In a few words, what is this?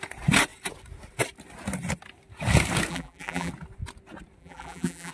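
sack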